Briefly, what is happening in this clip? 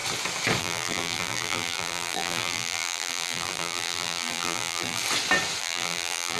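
Beef, tomato and green pepper stew frying with a steady sizzle in a metal pot while a cooking spoon stirs and scrapes through it, with sharp, irregular knocks of the spoon against the pot.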